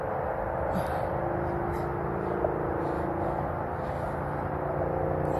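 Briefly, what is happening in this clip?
Steady low background rumble with faint, slowly drifting hum tones and no distinct events.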